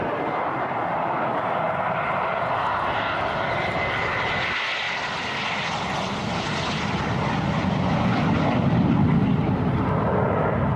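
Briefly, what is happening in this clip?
Military jets taking off one after another, among them a Canadair CT-114 Tutor, a BAE Hawk and an F-16: continuous loud jet engine noise at takeoff power.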